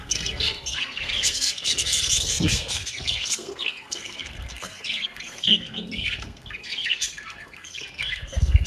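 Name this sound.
budgerigar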